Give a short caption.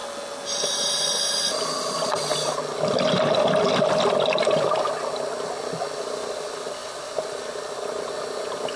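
Scuba diver breathing through a regulator underwater: a thin hiss of each inhalation.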